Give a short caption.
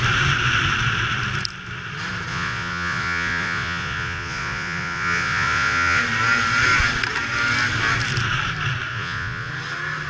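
Ski-Doo MX Z snowmobile's two-stroke engine running on the move, its pitch rising and falling as the throttle is worked, over a steady high rushing noise.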